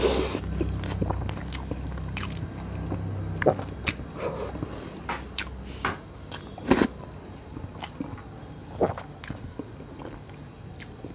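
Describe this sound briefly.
Close-miked mouth sounds of a person eating rice by hand: chewing, wet lip smacks and clicks, with fingers squishing and mixing rice on a steel plate.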